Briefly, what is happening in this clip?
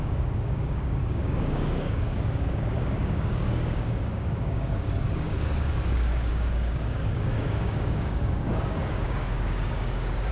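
Steady low rumble of wind buffeting the microphone, mixed with engine and traffic noise from a motorcycle riding slowly through town traffic.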